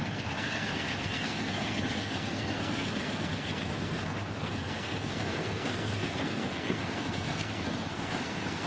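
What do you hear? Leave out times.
CSX double-stack intermodal train rolling past close by: a steady rumble of loaded well cars with wheels clicking over rail joints.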